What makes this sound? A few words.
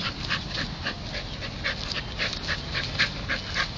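dog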